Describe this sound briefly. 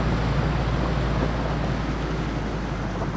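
Four-wheel-drive trucks fording a shallow river, engines running under the rush and splash of water, with wind buffeting the microphone.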